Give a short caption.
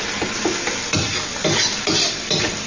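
Onion and spice masala sizzling in oil in a wok, fried on low heat.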